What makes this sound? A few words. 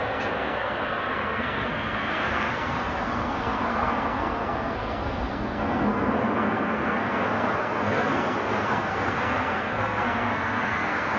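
jet engine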